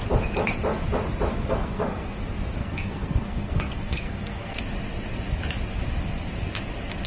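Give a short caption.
A metal fork mashing and beating potatoes in a non-stick pot.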